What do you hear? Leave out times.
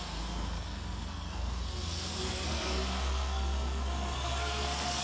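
Two coupled Class 172 Turbostar diesel multiple units running past along the platform.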